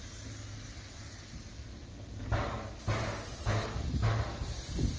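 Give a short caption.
Steam locomotive hissing steam steadily.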